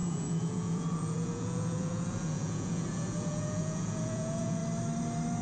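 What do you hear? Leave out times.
Bell 206 JetRanger III's Allison 250-C20 turboshaft engine starting, heard from inside the cockpit. A rising starter whine spools up.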